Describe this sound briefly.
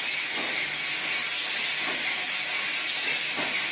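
Blister packing machine running.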